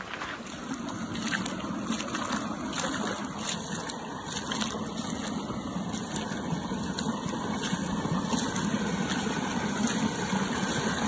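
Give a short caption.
Water of a shallow natural hot-spring creek running over rocks.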